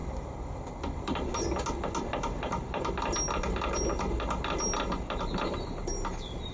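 Warco WM180 lathe slide being wound along by its handwheel, giving a rapid run of small mechanical clicks and rattles that builds about half a second in and dies away near the end, with a few brief high squeaks over it.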